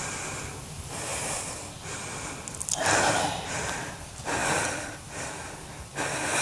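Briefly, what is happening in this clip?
A Kathak dancer's faint, quick, heavy breathing.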